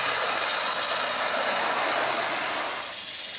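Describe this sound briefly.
Small live-steam garden-railway locomotives running: a steady hiss of steam that swells and fades as the trains pass.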